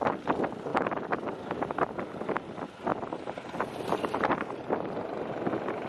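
Farm tractor's diesel engine running under load as it hauls a heavily loaded sugarcane trolley past, in uneven pulses.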